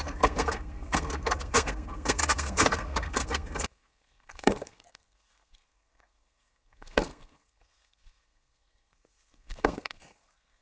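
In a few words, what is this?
mini excavator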